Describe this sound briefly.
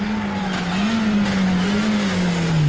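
Rally car engines revving hard, the pitch rising and falling again and again through gear changes and lifts off the throttle.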